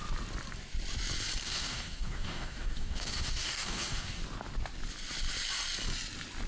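Someone walking through tall meadow grass: a rustling swish about every two seconds over a low rumble.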